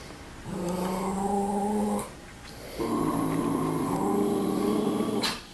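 Two long, steady growls: one lasting about a second and a half, then after a short pause a rougher one of about two and a half seconds.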